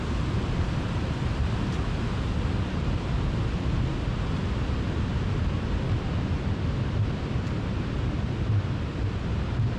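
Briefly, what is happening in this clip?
Steady rush of a fast-flowing mountain creek, an even noise without breaks.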